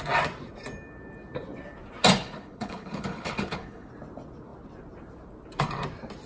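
Metal spatula scraping and clicking against a wire rack as bread-slice pizzas are lifted off and set on a plastic plate. A few short scrapes and clicks, the sharpest about two seconds in.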